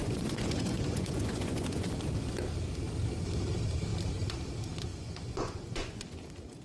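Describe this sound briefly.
Wood campfire burning in a fire pit.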